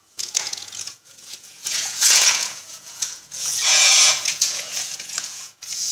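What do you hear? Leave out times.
Handling noises as a computer power supply's circuit board and wiring are pulled out of its metal case: irregular rustling and scraping in a few noisy bursts.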